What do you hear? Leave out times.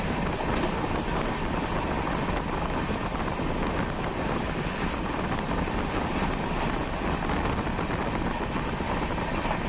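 Indian Railways express passenger train running along the line: a steady, loud rumble and rush of wheels on rails.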